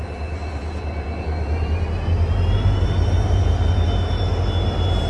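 Indian Railways WDG4 diesel locomotive passing slowly close by, its engine running with a heavy low rumble. About two seconds in it grows louder and a high whine rises in pitch, then holds steady.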